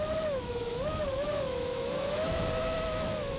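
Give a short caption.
FPV racing quadcopter's brushless motors and propellers whining, the pitch wavering up and down constantly with the throttle as it manoeuvres, recorded by the onboard camera's microphone over a rush of air noise.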